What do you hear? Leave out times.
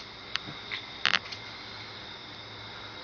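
Night insect chorus: a steady, high, ringing trill of crickets.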